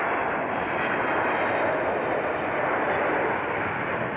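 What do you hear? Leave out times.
Boeing 777 airliner passing low overhead on landing approach with its gear down.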